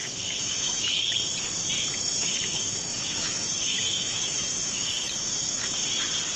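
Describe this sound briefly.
Rainforest insect chorus at night: a steady high-pitched trilling.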